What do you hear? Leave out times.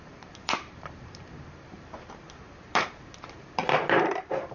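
Clear plastic blister pack being pried off its cardboard backing card by hand: a scattered series of sharp plastic clicks and snaps.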